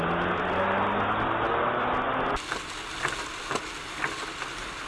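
Vehicle engine accelerating, very loud and distorted, its pitch rising steadily. About two and a half seconds in it cuts off abruptly to the hiss of heavy rain and tyres on a wet highway heard inside a car, with sharp ticks about twice a second from the windscreen wiper.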